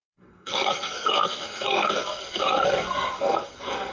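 Domestic pig grunting: a run of about five short grunts, starting just under a second in.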